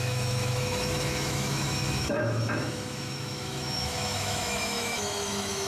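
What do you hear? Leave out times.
Strom MKN 1630 CNC router cutting a wooden board: the spindle gives a steady high whine, while the axis drive motors hum in tones that rise and fall again and again as the gantry speeds up and slows down.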